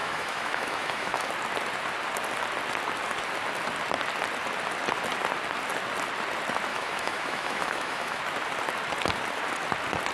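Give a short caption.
Steady rain falling in a forest, with irregular sharp drops striking close by.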